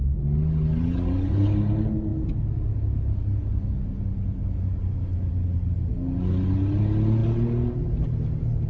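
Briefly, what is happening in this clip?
Alfa Romeo Giulia Quadrifoglio's twin-turbo V6, heard from inside the cabin. Its pitch rises and falls several times as the car accelerates and eases off along a winding road, over a steady low road rumble.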